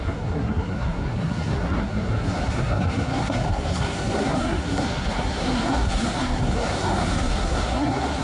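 Outboard motorboat running fast through choppy water: a steady engine drone under the rush and splash of spray. The splash grows louder about six seconds in as the hull slams through a wave. Wind rumbles on the microphone throughout.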